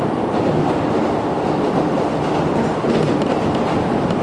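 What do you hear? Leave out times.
Toyama Chiho Railway 17480 series electric train (ex-Tokyu 8590 series) running between stations, heard from on board: a steady rumble of wheels on the track.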